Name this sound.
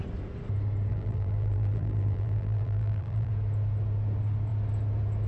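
UTV engine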